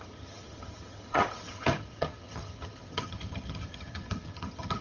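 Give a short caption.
Typing on an HP laptop's keyboard.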